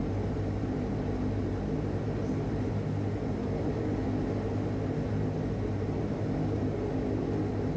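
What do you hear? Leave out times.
Bombardier Dash 8 Q200 turboprop engine and propeller running at a steady low power setting as the aircraft taxis, heard from inside the cabin beside the engine: an even drone with a strong low hum that does not rise or fall.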